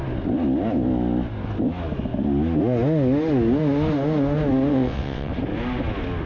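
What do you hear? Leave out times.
2024 KTM 300 XC two-stroke dirt bike engine under way on the throttle.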